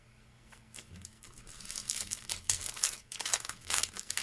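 Foil trading card pack wrapper being torn open and crinkled, a dense crackling rustle that starts about one and a half seconds in and stops just before the end.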